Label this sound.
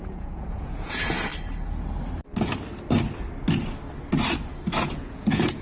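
scraping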